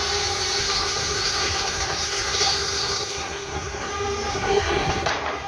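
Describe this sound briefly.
Hand-held electric grinder with a disc, running against a carved wooden panel: a steady motor whine under a rasping hiss from the disc on the wood.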